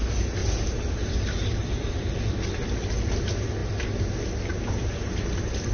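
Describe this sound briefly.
Water running steadily from a handheld sprayer hose onto a Great Dane's coat and into a stainless steel wash tub.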